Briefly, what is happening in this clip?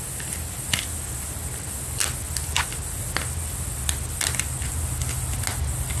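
Irregular small metallic clicks and ticks of a piece of wire picking the pin-tumbler keyway of a Master Lock No. 3 laminated padlock, some clicks sharper than others.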